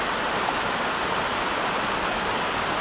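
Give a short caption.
Steady rushing of a creek's running water.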